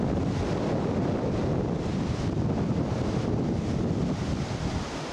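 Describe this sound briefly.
Strong storm wind gusting and buffeting the microphone.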